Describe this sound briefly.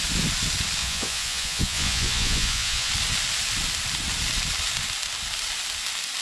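Pork chops frying on a Blackstone flat-top griddle.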